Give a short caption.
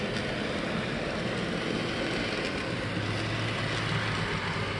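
Märklin Z scale GP38-2 model diesel locomotive running steadily around the track: the small electric motor runs with a low hum under the rattle of its wheels on the rails.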